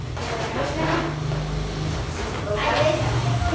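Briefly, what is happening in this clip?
Indistinct voices in short, separate stretches over a steady low hum, with no clear words.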